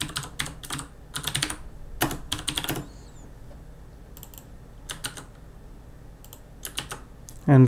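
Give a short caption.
Typing on a computer keyboard.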